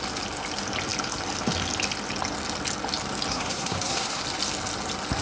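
Battered fish deep-frying in hot oil in a pot: a faint, steady sizzle with fine crackles.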